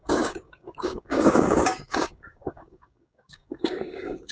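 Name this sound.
noodle slurping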